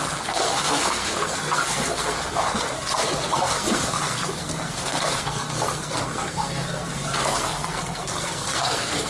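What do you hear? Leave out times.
Shallow muddy water in a drained catfish pond splashing and trickling irregularly as someone wades through it and gropes in it by hand.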